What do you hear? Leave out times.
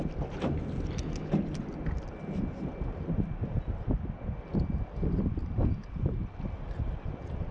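Wind buffeting the camera microphone in an open boat.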